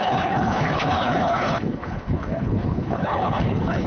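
Indistinct voices of people talking and calling over a low outdoor rumble. The sound changes abruptly just under two seconds in, where one piece of recording is spliced to the next, and more calling follows.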